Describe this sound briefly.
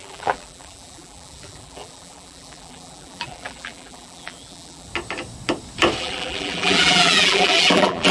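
Scattered light knocks and taps as wooden trim is handled and pressed into place.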